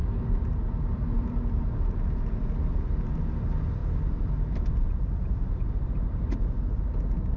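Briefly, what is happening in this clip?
Steady low rumble of a car driving at road speed, heard inside the cabin: tyre and engine noise.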